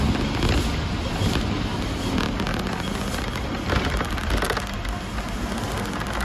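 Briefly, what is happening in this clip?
Hong Kong double-decker tram running along its street track.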